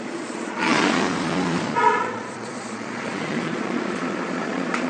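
A road vehicle passes with a short horn toot about two seconds in, over steady background noise.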